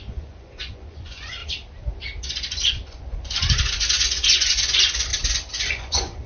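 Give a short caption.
Small songbirds chirping in short, separate calls.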